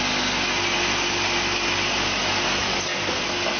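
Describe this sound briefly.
Automatic assembly and riveting machine running: a steady mechanical noise with a constant low hum and a few faint clicks.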